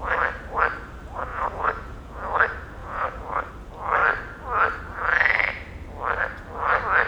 Königsheide, Berlin - frogs, wind, night ambience
late night visit at the frog pond, fresh wind in the trees
(SD702, Audio Technica BP4025)